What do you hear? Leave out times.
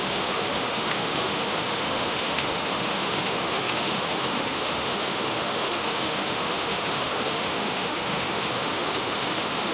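Heavy rain falling steadily on water-covered ground: an even, dense hiss of splashing drops that keeps up without a break.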